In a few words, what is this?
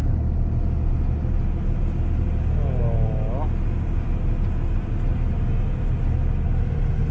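tractor engine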